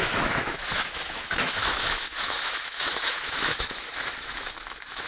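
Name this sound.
bubble wrap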